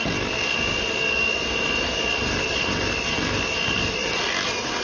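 Electric hand mixer running at a steady speed, its beaters whipping cream cheese frosting in a glass bowl, with a constant high motor whine.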